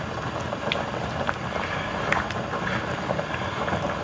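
Spicy tteokbokki sauce simmering in a wok over a portable gas burner, a wooden spoon stirring and scraping through it. A steady hiss with scattered small pops and ticks.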